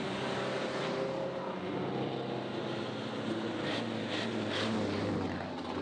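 Engines of tuned performance cars running at low speed as a line of them passes close by, several engine notes overlapping steadily.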